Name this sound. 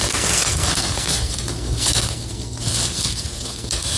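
footsteps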